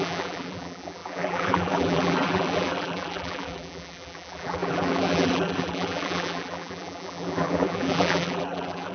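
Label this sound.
ocean waves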